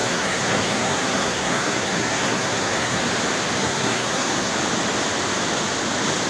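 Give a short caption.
A rocky mountain river running fast over boulders in white-water rapids: a steady, unbroken rush of water.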